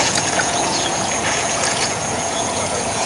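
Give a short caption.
River water rippling and lapping, with small splashes and ticks scattered through it.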